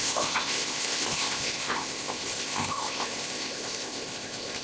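Sliced onions sizzling in hot oil in a metal karahi, stirred with a metal ladle that scrapes lightly against the pan now and then. The frying is at its early stage, the onions still pale.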